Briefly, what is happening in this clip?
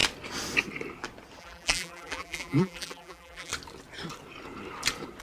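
Two people eating biryani and tandoori chicken with their hands: chewing and mouth sounds, with many short clicks scattered throughout.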